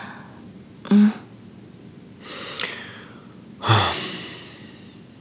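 Soft breaths between two people, with a short murmured "mm" about half a second in and a man's breathy sigh about three and a half seconds in, the loudest sound, fading away.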